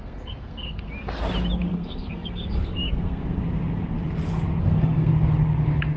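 Small birds chirping in quick, short calls during the first three seconds, over a steady low drone of a vehicle engine that swells toward the middle, with two brief rushes of hiss.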